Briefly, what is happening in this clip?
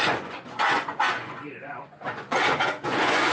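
Metal baking pans being rummaged out of a kitchen cupboard: a run of sharp clanks and knocks.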